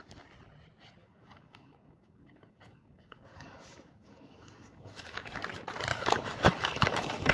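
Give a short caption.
Paper crinkling and rustling as a folded, freshly cut katori pattern is unfolded and smoothed flat by hand.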